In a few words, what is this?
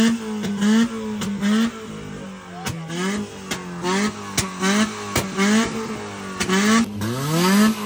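car engine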